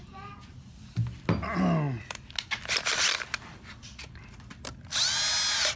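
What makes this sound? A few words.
cordless drill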